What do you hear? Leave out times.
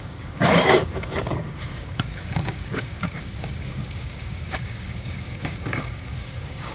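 Wet, squelching sounds of a fillet knife cutting catfish flesh against a plastic table, with scattered sharp taps and clicks.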